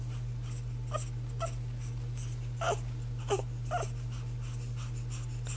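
A hungry newborn baby making a handful of faint, short whimpers and grunts, spread out over a few seconds, over a steady low hum.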